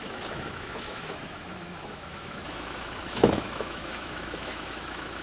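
A car driving along a narrow off-road dirt track: steady low engine and road rumble, with one short bump about two-thirds of the way through.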